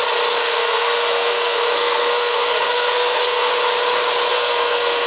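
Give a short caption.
A hiss that fades.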